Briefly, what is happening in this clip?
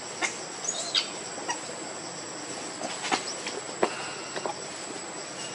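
A steady high-pitched insect drone, with scattered short sharp chirps and clicks.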